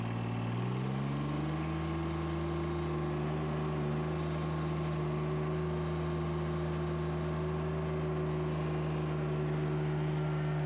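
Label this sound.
engine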